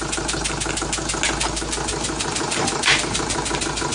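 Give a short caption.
KMV vertical toy steam engine running steadily on live steam under load, driving a belt-driven fan, with a rapid, even beat. Several sharp clicks stand out over it.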